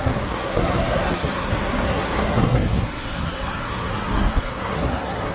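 Wind gusting over the microphone on top of the steady rush of ocean swells washing past a cruise ship's hull at sea, with a faint steady hum underneath.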